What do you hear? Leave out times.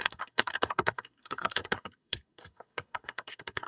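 Fast typing on a Colorreco mechanical keyboard.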